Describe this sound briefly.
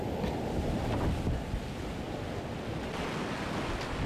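Whitewater rushing loudly around a kayak in river rapids, a dense, steady wash of water noise with wind buffeting the action-camera microphone.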